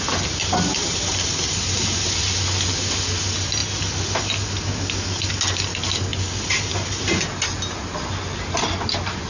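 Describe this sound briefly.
Sizzling on a teppanyaki steel griddle with scattered sharp clicks of metal spatula and knife against the steel, over a low steady hum.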